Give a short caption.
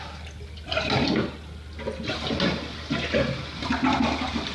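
Toto Drake toilet flushing with its tank open.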